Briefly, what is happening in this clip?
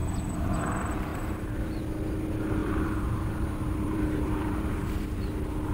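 Steady low drone of a distant motor.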